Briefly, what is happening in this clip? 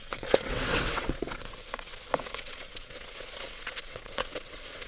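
Hands crushing and squeezing crumbled reformed chalk (a baking soda, cornstarch and gym chalk mix) in a bowl: continuous dry crunching and crumbling of the powdery clumps, with several louder squeezes.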